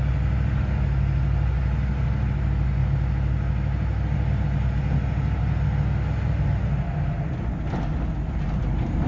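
Diesel engine of an AM General military vehicle running steadily as it drives slowly, heard from inside the cab as a continuous low drone. The drone eases slightly in the last couple of seconds, with a few faint clicks or rattles.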